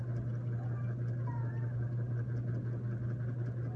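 A steady low hum from a machine or appliance running in the room, unchanging in pitch and level.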